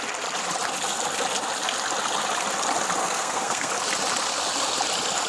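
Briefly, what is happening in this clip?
Water gushing from a large pipe outlet into a concrete tank, a steady loud rush and splash.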